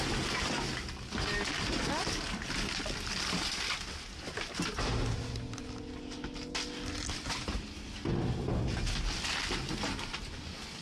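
Irregular rustling, crackling and knocking of trash bags and objects being handled and moved about inside a dumpster.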